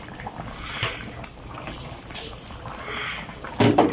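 Vegetable broth simmering and bubbling in a wide metal pan, with a metal ladle stirring in it. Two sharp knocks of the ladle against the pan near the end are the loudest sounds.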